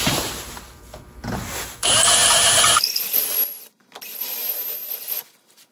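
Cordless drill with a step bit running, boring a tapered hole into a cow-horn bow nock held in a vise. About one and a half seconds in, the motor whine is loudest for about a second, then the cutting goes on more quietly.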